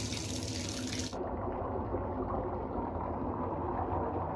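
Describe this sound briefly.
Water running from a bathtub faucet into a tub filling with bubble bath, a steady rush.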